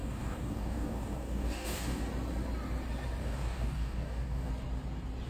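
Large-store ambience: a steady low rumble and background noise, with a short hiss about one and a half seconds in.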